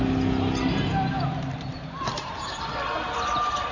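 Basketball bouncing on a hardwood court during live play, with repeated ball strikes in the second half over arena crowd noise.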